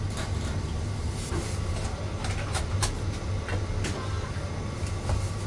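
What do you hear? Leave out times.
Heavy Chinese cleaver chopping roast meat on a thick wooden chopping block: a series of short knocks at uneven intervals, over a steady low rumble.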